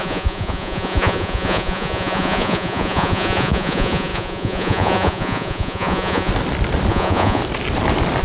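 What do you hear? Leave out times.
Clothing rustling and handling noises as a crossbow is picked up and shouldered in a tree stand.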